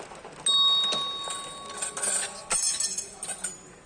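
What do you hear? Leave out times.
A drill press running.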